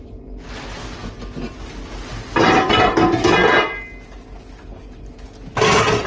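Metal pots and bowls clattering and clanking together at a kitchen sink, in two bursts of knocks with short metallic ringing, the second starting near the end.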